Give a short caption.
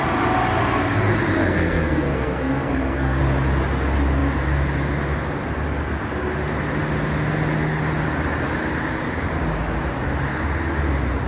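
Street traffic.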